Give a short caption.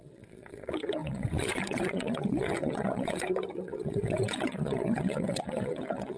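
Scuba diver breathing through a regulator underwater.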